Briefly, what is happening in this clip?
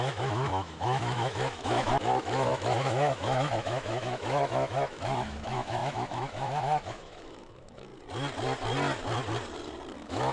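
Small engine of a power yard tool running steadily, its note wavering a little with load.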